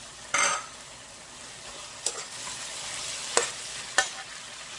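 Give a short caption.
Butterbur stems in a reduced perilla-seed sauce sizzling in a nonstick wok while a metal spoon stirs them. A few sharp clicks and scrapes of the spoon against the pan break through the steady sizzle.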